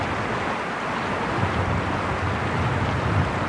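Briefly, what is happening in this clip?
Steady outdoor wash of wind and water: gusts buffet the microphone with low rumbles while water laps over the stones in the shallows.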